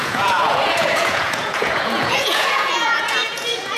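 Children's voices calling out during floorball play in a sports hall, with scattered sharp clicks of plastic sticks and ball knocking on the floor.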